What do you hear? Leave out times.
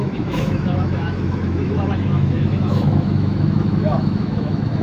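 Heavy vehicles' diesel engines running at low speed through a tight hairpin bend.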